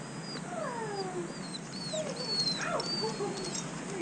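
A dog whining: a string of high, thin whines and lower whimpers that slide down in pitch, one after another.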